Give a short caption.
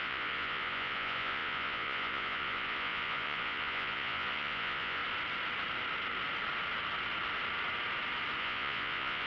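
Onboard sound of a 600 cc racing motorcycle at speed: a loud, steady rush of wind over the camera microphone with the engine's note underneath, its pitch rising and falling with the throttle.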